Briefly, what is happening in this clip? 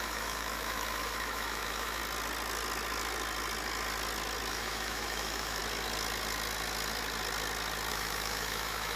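IMT 577 DV tractor's diesel engine running steadily while pulling a three-shank subsoiler through the field, growing slightly louder as it comes closer.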